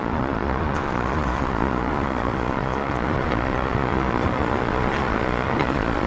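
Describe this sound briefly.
City street traffic.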